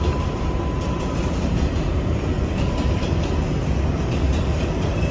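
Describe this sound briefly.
Inside an R142A subway car running on elevated track: a steady rumble of wheels on rail.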